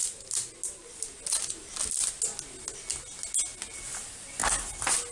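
Small plastic zip-lock bags of camera mounts crinkling and clicking as they are handled and set down on a wooden table: a quick, irregular run of crinkles and small knocks, with a louder knock about four and a half seconds in.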